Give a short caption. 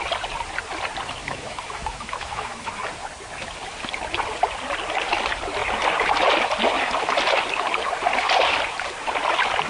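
Tissue rubbing and squeaking against a fogged car window as condensation is wiped off the inside of the glass, in irregular strokes that swell and fade.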